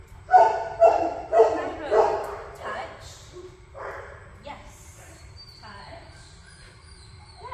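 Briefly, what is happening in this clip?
A dog barking in several bursts of quick, repeated barks, with pauses between the bursts.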